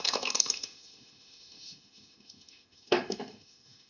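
Cream and khoya being added to mashed cauliflower in a pot and mixed in with a spoon: wet squelching with spoon clinks, in a burst during the first second and again about three seconds in.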